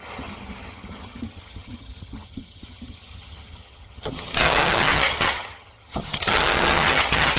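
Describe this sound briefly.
A Vulkan Öko crackling ball firework (cardboard-cased crackling stars) going off.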